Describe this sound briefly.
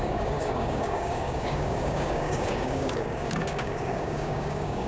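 Dubai Metro train running at steady speed, heard from inside the carriage: a continuous rumble and low hum, with scattered light clicks and ticks.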